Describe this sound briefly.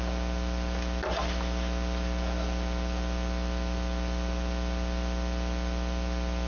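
Steady low electrical mains hum.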